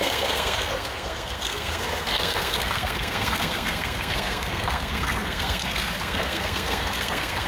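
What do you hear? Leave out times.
Fast-flowing river water, high after heavy rain, running and lapping with a steady rush.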